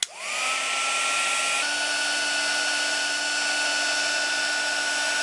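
Heat gun switched on with a click, its fan motor spinning up to a steady whine over a rush of hot air blowing to shrink heat-shrink tubing; the pitch steps up slightly about two seconds in.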